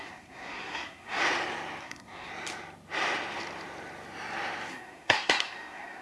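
Heavy, panting breaths of a paintball player on the move, in noisy swells about one to two seconds apart. Near the end come two sharp pops close together, paintball markers firing.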